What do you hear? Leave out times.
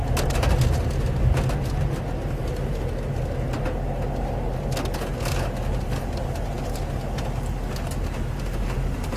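Storm wind rumbling steadily on the microphone, with scattered sharp ticks throughout.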